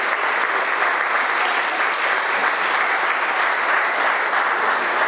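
A congregation applauding: dense, steady clapping from many hands that begins to die down near the end.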